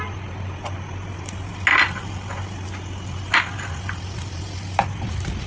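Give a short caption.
Wooden spatula stirring in a nonstick frying pan of melted butter and garlic, with irregular sharp taps and scrapes against the pan over a steady low hum.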